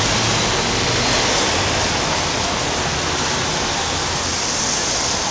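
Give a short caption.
Loud, steady roar of heavy city road traffic, with buses, a truck and cars passing close by at a busy intersection.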